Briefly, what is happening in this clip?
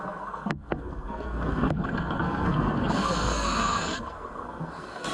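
Underwater sound of a scuba diver descending.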